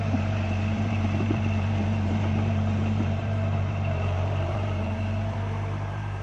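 Sumitomo S160 crawler excavator's diesel engine running steadily, with a steady higher whine above the engine note. It gets a little quieter near the end.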